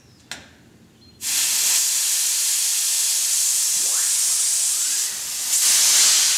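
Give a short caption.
Compressed air hissing through the air jack inlet of a Nissan S15 as its built-in pneumatic jacks are worked. A few short knocks come first.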